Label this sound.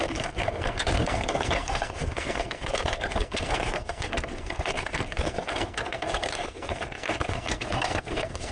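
static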